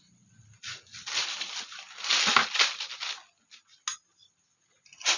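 Scraping and rustling of engine parts being handled and cleaned, loudest about two seconds in, then a short click near the end.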